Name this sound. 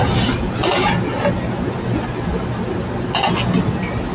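computer mouse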